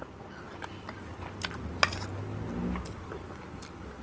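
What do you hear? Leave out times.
Close-up eating sounds of fried milkfish (bangus) and rice: soft chewing with scattered small clicks.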